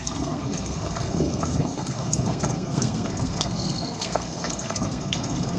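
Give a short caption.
Steady rain falling, with many scattered sharp drip ticks.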